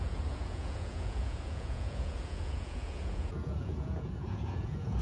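Wind rushing over the action camera's microphone with a steady low rumble from a moving open-air studio-tour tram.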